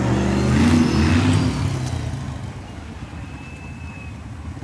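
Monster truck engine revving as the truck accelerates past, the pitch rising and loudest about a second in, then fading as it moves away.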